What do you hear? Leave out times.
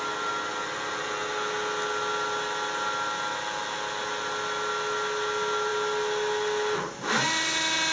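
Haas VF-5/50 CNC vertical mill's 50-taper spindle running with no tool in a steady whine of several tones.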